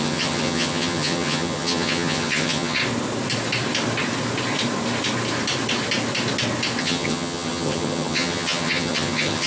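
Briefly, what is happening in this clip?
A cat's claws tapping and scratching on mirror glass as it paws at its reflection: faint, quick runs of sharp ticks with short pauses between them.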